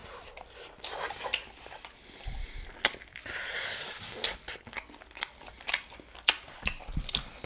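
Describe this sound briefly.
Two men chewing and smacking as they eat rice and curry by hand: an irregular run of short mouth clicks and smacks.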